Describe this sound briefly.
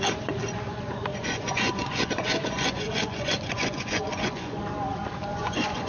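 Cleaver blade scraping the scales off a whole fish on a round wooden chopping board: runs of quick rasping strokes broken by short pauses.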